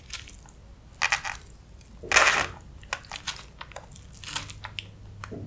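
Metal fork scraping and clicking in a foam takeout container while scooping up enchiladas and rice: a handful of short scrapes and clicks, the longest and loudest about two and a half seconds in.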